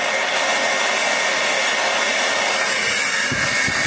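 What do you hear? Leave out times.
Hot air rework gun blowing steadily, heating the graphics chip on a laptop motherboard.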